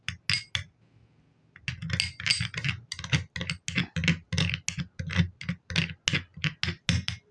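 A metal spoon stirring a thick white paste in a small ceramic bowl, clicking and tapping against the bowl about four times a second, with a pause of about a second near the start.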